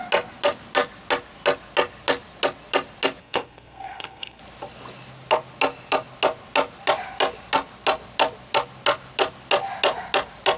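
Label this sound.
hand tool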